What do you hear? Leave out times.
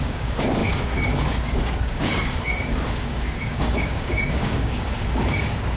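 Electric train running along the line, heard from inside the carriage beside an open window.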